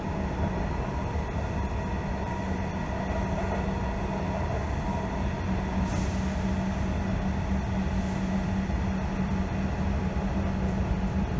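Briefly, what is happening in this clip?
Inside a Comeng electric suburban train carriage running at speed.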